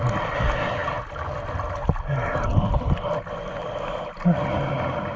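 Sea water splashing and gurgling around a diver who holds a life ring and is towed through the surface on a line from a boat.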